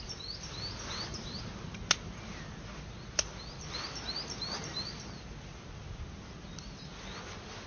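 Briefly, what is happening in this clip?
Dry sticks knocking against each other as they are set into a teepee fire lay.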